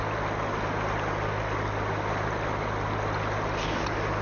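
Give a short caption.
Full river rushing steadily past a wading angler.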